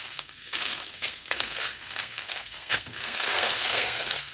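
Plastic packaging crinkling as it is handled, in a series of short rustles with a sharper crackle about three seconds in, then steadier rustling.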